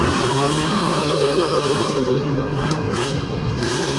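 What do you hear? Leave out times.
El Toro Loco monster truck's supercharged V8 engine revving as the truck accelerates across the dirt.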